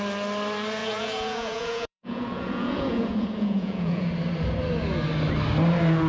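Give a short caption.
Rally car engines running hard on a special stage: one car's engine note climbs steadily as it approaches.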